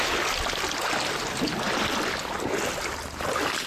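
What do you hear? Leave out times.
Shallow stream water splashing and sloshing as a gloved arm works in it.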